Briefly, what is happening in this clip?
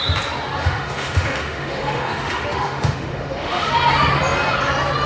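Volleyball rally in a gym hall: the ball is struck several times with sharp hits that echo in the hall.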